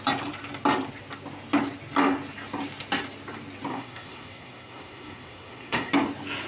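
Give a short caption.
A perforated steel skimmer clinking and scraping against a stainless-steel kadai as puris are turned in hot oil, in irregular clusters of sharp metallic taps, with a faint sizzle of the frying oil between them.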